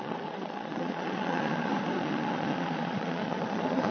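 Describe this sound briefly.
Mahindra Bolero Pickup driving along a rough dirt and gravel track: engine running steadily under the noise of tyres rolling over stones and loose gravel.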